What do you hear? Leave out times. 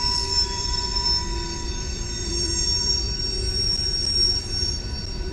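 Freight train rolling past.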